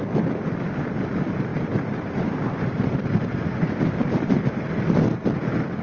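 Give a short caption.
Steady wind rush over the microphone mixed with road and engine noise from a Suzuki Burgman 650 maxi-scooter on the move.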